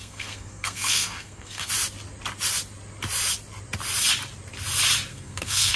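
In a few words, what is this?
broom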